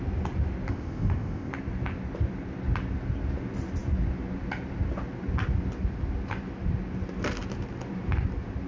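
Silicone pop-it fidget toy having its bubbles pressed in one after another by a child's fingers: a string of short pops at an uneven pace, about one or two a second.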